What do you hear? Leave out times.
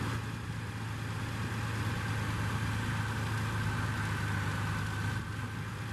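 2018 Honda Gold Wing's flat-six engine idling steadily through its stock exhaust.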